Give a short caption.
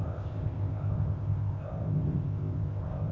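Steady low-pitched background rumble, even and unbroken, with only faint traces above it.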